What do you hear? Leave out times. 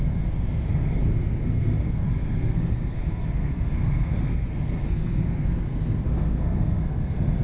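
Interior running noise of an E4 series MAX bilevel Shinkansen heard from a lower-deck seat: a loud, steady rumble of wheels on rail and air rushing past.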